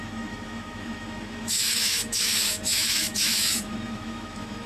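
Aerosol can of Tamiya Fine Surface Primer spraying in four short hissing bursts, from about one and a half seconds in to about four seconds in, as a first coat of white primer goes on.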